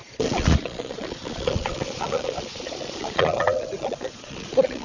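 A cooking pot over a wood fire, hissing and crackling with many small pops. It starts abruptly about half a second in.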